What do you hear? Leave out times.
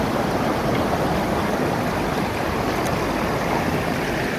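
A stream in spate, swollen with overflow from ponds, rushes over rocks in a steady wash of water.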